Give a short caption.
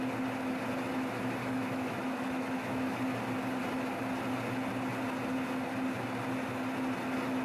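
Milling machine running a conical chamfer cutter along the edge of a metal bar: a steady motor and spindle hum with one constant tone under a cutting hiss.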